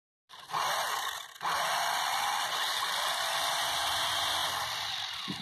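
Electric motor and gears of a homemade RC toy car whirring: a brief run, a short break, then a longer steady run.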